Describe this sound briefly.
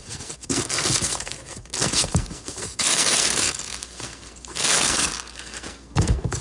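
Cardboard shipping box and its plastic wrap being handled and pulled open: irregular rustling, tearing and crinkling of packaging.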